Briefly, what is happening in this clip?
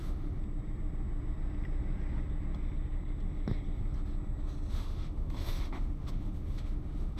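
Inside a Suzuki Alto crawling in traffic: a low, steady engine and road hum heard through a dashboard camera's microphone.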